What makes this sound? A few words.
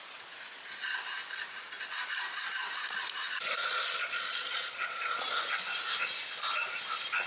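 scraping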